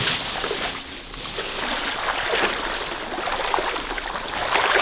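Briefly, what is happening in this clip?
People wading and pushing through reeds and brush in a marsh: rustling stems, footsteps and water sloshing, with a few sharp knocks.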